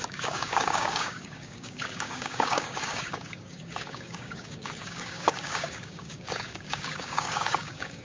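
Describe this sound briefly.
Hands squeezing and crumbling lumps of wet, gritty sand-cement mix.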